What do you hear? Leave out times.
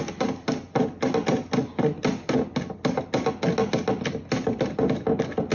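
Screwdriver turning screws at the hinge of an insulated door on a stainless steel 12 V oven.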